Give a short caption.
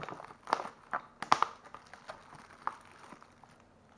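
Small plastic accessory bags and a clear plastic packaging tray crinkling and rustling as they are handled, with light clicks and knocks of items set down on a wooden table. The handling comes in irregular bursts.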